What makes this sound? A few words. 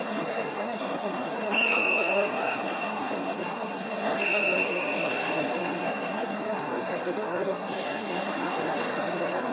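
whistle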